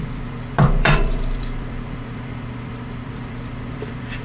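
Two sharp clicks close together about a second in, from a rigid clear plastic top loader knocked and handled as a trading card is slid into it, then a faint tick near the end.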